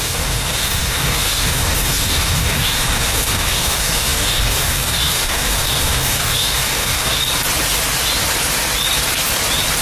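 Outdoor nature ambience: a low, steady rumble under a short high chirp that repeats evenly, about once every three-quarters of a second.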